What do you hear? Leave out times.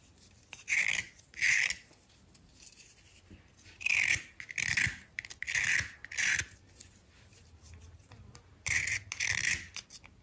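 Knife blade scraping a powdery white bar in short, dry rasping strokes, shaving off dust and flakes. The strokes come in small groups with pauses between them.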